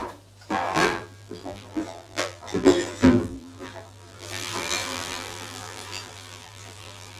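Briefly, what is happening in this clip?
Kitchen utensils knocking and clinking against metal pots and pans, a dozen or so separate strikes.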